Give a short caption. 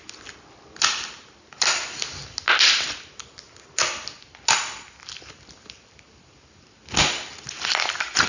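Hands squeezing, poking and stretching clear slime mixed with green eyeshadow: irregular squishy pops and crackles, some sharp and loud.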